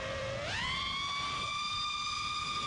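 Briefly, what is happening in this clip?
FPV racing quadcopter's brushless motors (Hypetrain Blaster 2207-2450kv) and props whining.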